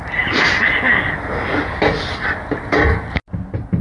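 Knocks and scrapes of work on a camper van roof around a cut-out roof opening, with a sharper knock about three seconds in; the sound drops out briefly just after it.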